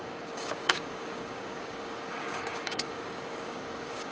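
Panini NBA Hoops cardboard trading cards being handled and flipped through one at a time. There are a few light clicks and a brief soft slide of card against card, over a faint steady hum.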